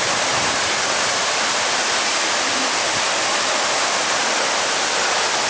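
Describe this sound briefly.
Rushing water of a mountain stream and its cascades, a steady, even rush that does not let up.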